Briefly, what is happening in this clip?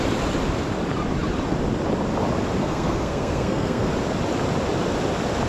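Ocean surf breaking and washing up a pebble beach, a steady rushing wash of waves.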